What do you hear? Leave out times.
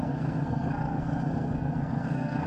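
Diesel-hauled passenger train running, heard from an open coach window.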